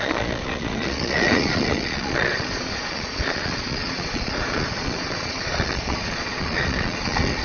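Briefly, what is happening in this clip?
Mountain bike rolling fast along a dirt and grass trail, heard through a handlebar-mounted action camera: a steady loud hiss of wind and tyre noise, with scattered clicks and knocks as the bike rattles over bumps.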